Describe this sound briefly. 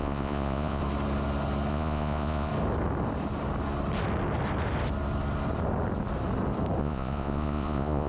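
Sherco trials motorcycle engine running under way.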